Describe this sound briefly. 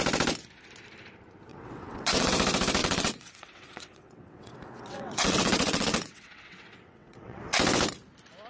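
Belt-fed machine gun on a bipod firing four bursts of rapid shots.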